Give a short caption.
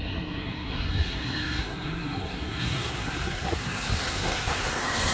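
Arrma Senton electric RC short-course truck speeding down the road toward the listener on a high-speed run.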